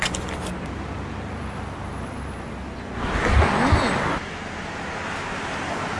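City street traffic noise, a steady rumble of cars passing on the road. There are a few sharp clicks at the very start as a plastic bottle cap is twisted open, and a louder rush with two low thumps about three and a half seconds in.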